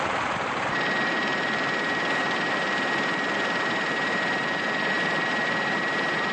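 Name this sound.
helicopter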